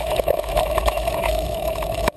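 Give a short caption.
Mountain bike riding over a dirt trail, heard through a GoPro camera's housing: a steady, muffled rumble of wind and tyres with a constant hum, and scattered knocks and rattles as the bike hits roots and rocks.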